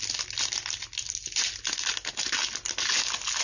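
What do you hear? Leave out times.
Foil trading-card pack wrapper crinkling and tearing as it is pulled open by hand, a dense, irregular run of crackles.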